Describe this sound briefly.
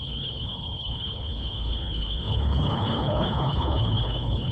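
A steady, high-pitched evening chorus of many small calling animals, one unbroken trill.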